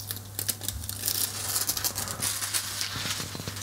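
Protective paper sheet being peeled off a laptop screen and handled, a faint dry crackling and rustling.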